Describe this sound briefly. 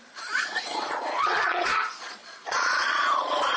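Small toy dog growling at its owner in four rough bursts, the last one the longest, guarding its plate of pasta.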